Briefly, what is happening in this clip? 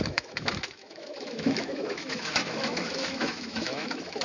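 Many domestic pigeons cooing together without a break, a dense overlapping murmur of low calls. A few short thumps cut through it.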